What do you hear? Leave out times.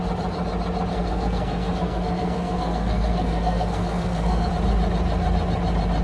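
Mitsubishi engine lathe running under power, turning a long steel shaft against the cutting tool, with the follow rest's rollers riding on the work.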